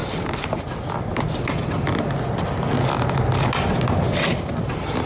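A piece of sketchbook paper being rolled tightly between the fingers into a homemade blending stump: faint rustling with small crinkles and clicks, and one sharper crackle about three and a half seconds in.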